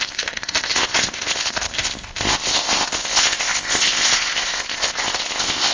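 Crinkly plastic wrapper of an L.O.L. Surprise doll being crumpled and pulled open by hand: continuous crackling with sharp snaps, the loudest about a second in.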